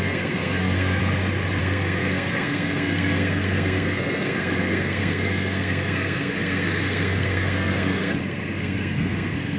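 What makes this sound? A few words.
combine harvester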